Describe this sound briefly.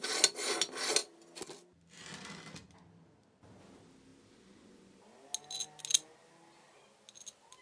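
Metal parts being handled and worked by hand.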